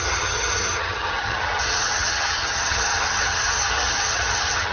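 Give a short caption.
Belt grinder running while a small copper rivet is pressed against the moving belt to grind off its burrs, giving a hiss of abrasive on metal in three passes.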